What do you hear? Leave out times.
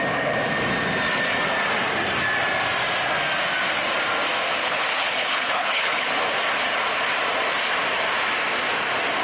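Airbus A330-200 jet engines on the landing rollout just after touchdown.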